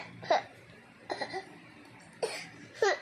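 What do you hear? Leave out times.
A toddler giggling: a couple of breathy huffs.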